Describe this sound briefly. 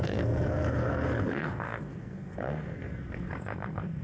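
Hummer H1 engine labouring and revving as the truck climbs a steep dirt slope.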